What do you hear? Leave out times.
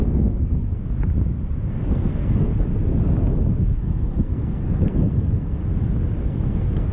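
Wind buffeting the microphone over the steady wash of ocean surf breaking on the shore.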